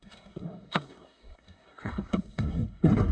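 Kayak hull knocking and scraping onto a rocky shore as it is beached: a sharp knock at the start, another about a second in, then scraping and clunks as the paddler climbs out and drags the boat up by its bow line.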